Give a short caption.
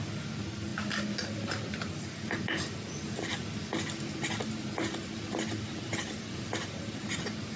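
Steel cleaver chopping chicken on a wooden cutting board.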